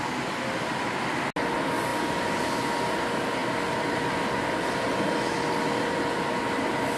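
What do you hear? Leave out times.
1902 Robey cross compound horizontal steam engine running on compressed air.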